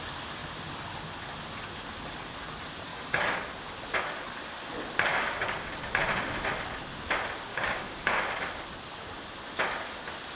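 Heavy rain falling steadily, with a run of short, sharp bursts of noise from about two and a half seconds in, irregular and close together.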